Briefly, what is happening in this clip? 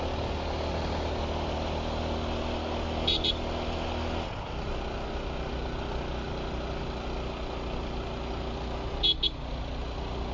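Motorcycle engine running steadily while riding, with wind and road noise.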